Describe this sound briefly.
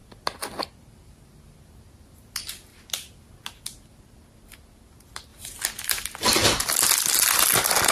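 A small clear plastic packet being handled, crinkling and rustling in two long stretches.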